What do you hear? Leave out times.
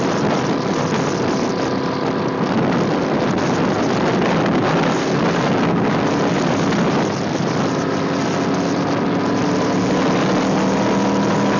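Motorcycle engine running steadily at highway cruising speed, with heavy wind noise on the microphone.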